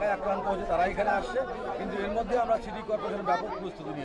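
Only speech: a man speaking Bengali, with other voices murmuring around him.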